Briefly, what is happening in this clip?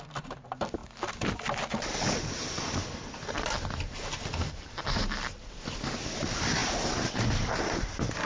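Footsteps in snow and handling noises as someone climbs into a truck cab: scattered knocks and scuffs.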